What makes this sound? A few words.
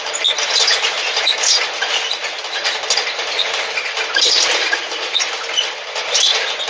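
clicks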